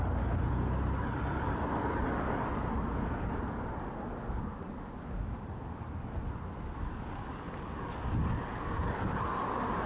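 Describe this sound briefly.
Traffic on a city street: cars driving by.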